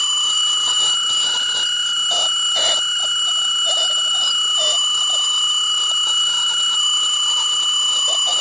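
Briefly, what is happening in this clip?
PerioScan ultrasonic dental scaler running, its tip working a tooth root surface in water.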